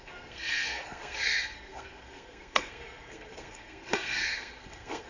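A crow cawing: two caws in quick succession, then one more after a pause. Two sharp clicks in between are rackets striking a badminton shuttlecock.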